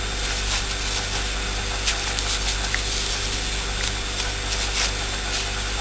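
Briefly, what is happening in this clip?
A steady low hum, with faint scattered light clicks and rustles from a metal crochet hook and yarn being worked into single crochet stitches.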